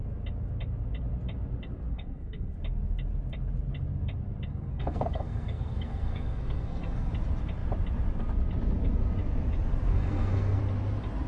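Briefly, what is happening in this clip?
Steady engine and road rumble inside a Volvo truck's cab under way.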